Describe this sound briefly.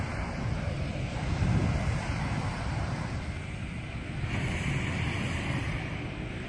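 Wind rushing and buffeting over the microphone, a steady low rumbling noise that swells and eases.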